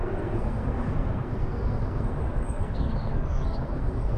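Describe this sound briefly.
Outdoor ambience: a steady low rumble with a distant engine hum that swells and fades, and small birds chirping now and then.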